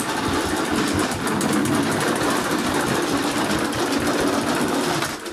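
Plastic wheels of a toy ambulance rolling fast across a hardwood floor: a steady rattling noise that stops near the end.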